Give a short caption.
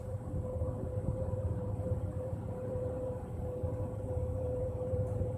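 Hitachi rope-traction passenger elevator car travelling upward.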